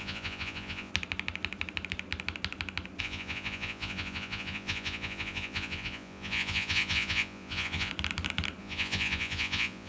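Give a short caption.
KTT Red Wine linear mechanical keyboard switches, stock and lubed, in a KBD67 Lite R2 with a polycarbonate plate, being pressed rapidly over and over.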